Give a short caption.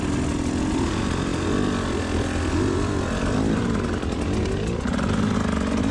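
GasGas EC300 TBI two-stroke enduro motorcycle engine being ridden, its pitch rising and falling constantly with the throttle.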